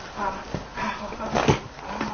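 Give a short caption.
Young men's voices, shouting and laughing with no clear words, in a small room.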